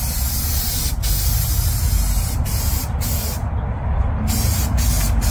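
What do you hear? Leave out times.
Aerosol spray can of Rust-Oleum primer hissing in long continuous passes.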